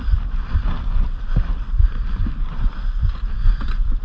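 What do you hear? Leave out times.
Wind buffeting the microphone of a camera riding on a mountain bike, over the steady noise of tyres rolling on a dirt trail, with scattered small clicks and knocks from the bike.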